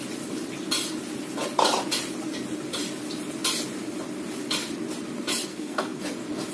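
Cooking at the stove: a metal utensil clinks and scrapes against a pan about a dozen times at irregular intervals, over a steady sizzle of frying and a low steady hum.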